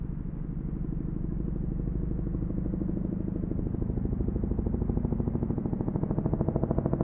Alfold Bypass, Cranleigh, UK - chinook
slightly noisy and too many cars but a distant Chinook helicopter circling the aerodrome always sounds menacing.
tascam dr40x with matched pair of rode nt5's